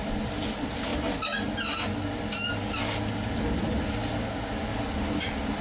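Heavy tow truck's diesel engine idling with a steady low hum, with a few short high-pitched squeaks about one to two and a half seconds in.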